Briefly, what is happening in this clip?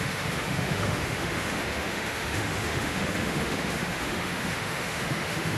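Steady heavy rain with low rolling rumbles of thunder swelling now and then.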